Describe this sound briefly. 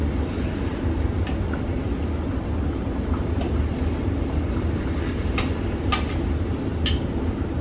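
Tortilla frying in a skillet of hot oil, sizzling steadily.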